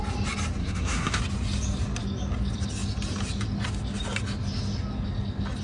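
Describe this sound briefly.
Plastic case of a TP-Link wireless router rubbing, scraping and clicking in the hands as it is handled and turned over, with a steady low hum underneath.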